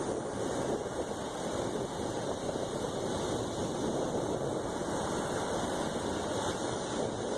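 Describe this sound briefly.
Ocean surf breaking and washing over a stony beach: a steady, even rush of water noise.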